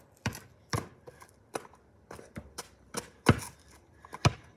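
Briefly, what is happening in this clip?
A basketball bouncing on a concrete driveway as it is dribbled.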